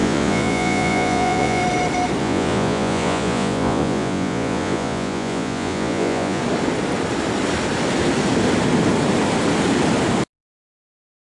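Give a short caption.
Sea waves breaking and surging against a stone sea wall and steps, with wind blowing on the microphone.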